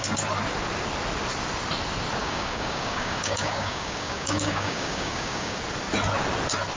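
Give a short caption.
Sharp clicks, mostly in quick pairs, a handful of times over faint background hiss.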